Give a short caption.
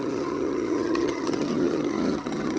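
Yamaha YZ250 single-cylinder two-stroke dirt bike engine running at low to middle revs while riding, its pitch rising and falling again and again with the throttle.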